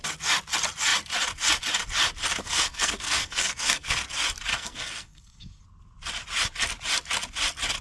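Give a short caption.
Wooden frame saw cutting through a log in quick, even back-and-forth strokes.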